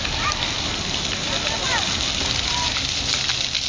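Water jets of a ground-level plaza fountain spraying and splashing onto wet pavement: a steady hiss full of small crackling splashes. Children's voices call out briefly over it.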